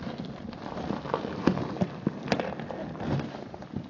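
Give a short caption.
A sand-filled rubber balloon squishy being squeezed and kneaded by hand. The rubber rubs and the packed sand inside crackles with many small irregular clicks.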